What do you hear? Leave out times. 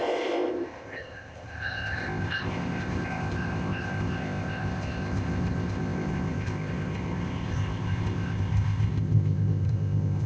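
Diesel freight locomotives passing close by with a heavy, steady engine rumble, while a level-crossing warning bell rings in a fast, even repeat.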